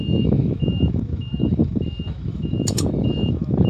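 Livestock truck's reversing alarm beeping at one steady high pitch, about every 0.6 s, over the low rumble of the truck's engine. A few sharp clicks come about three seconds in.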